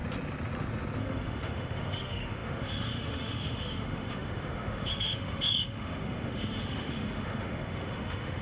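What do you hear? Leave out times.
Motorcycle engine running at low speed with steady road and wind noise.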